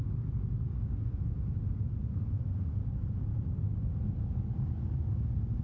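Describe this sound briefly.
A steady, loud low rumble of outdoor background noise.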